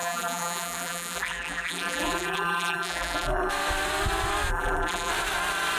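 DJI Mavic quadcopter drone's propellers buzzing with a whine of several pitches that waver up and down as it flies, with a short break about a second in.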